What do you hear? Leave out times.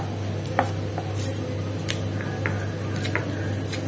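Kitchen knife slicing shallots held in the hand, giving irregular crisp clicks as the blade cuts through.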